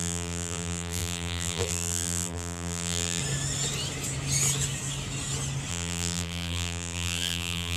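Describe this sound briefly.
Micro-scale RC crawlers' small electric motors and gears whining in short bursts, the pitch rising and falling with the throttle, over a steady low hum.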